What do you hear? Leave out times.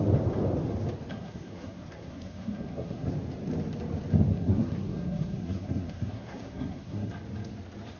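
Rolling thunder over steady rain falling on a metal roof.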